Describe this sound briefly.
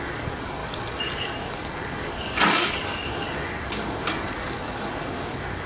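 Chicken pakoras sizzling and crackling in deep-frying oil in an aluminium kadai, a steady hiss with small pops.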